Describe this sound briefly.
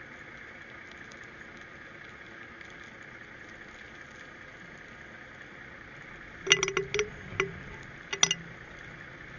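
Sound picked up by a GoPro in its waterproof housing, hanging underwater on a fishing line: a steady muffled hiss.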